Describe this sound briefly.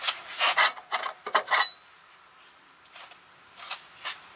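Steel axle tubes being handled and fitted together: bursts of sharp metal clinks and knocks.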